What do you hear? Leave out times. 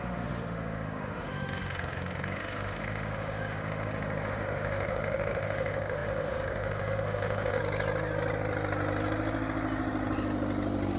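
Ford Major tractor's four-cylinder diesel engine running steadily under load while pulling a leveling disc harrow, its pitch dipping and recovering now and then.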